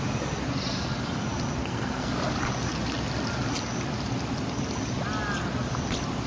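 Water sloshing around a Malayan tapir wading in a pool, with a few sharp splashes as water pours and drips from its mouth, the loudest about three and a half seconds in and near the end.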